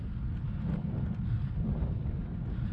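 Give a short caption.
Wind buffeting a bike-mounted camera's microphone as a bicycle rolls along a tarmac lane, a steady low rumble with tyre hiss. A few light clicks and rattles.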